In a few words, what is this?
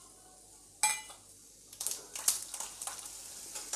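frying oil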